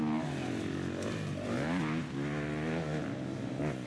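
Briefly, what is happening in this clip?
Motocross dirt bike engines revving up and down, the pitch rising and falling again and again as the bikes ride the track.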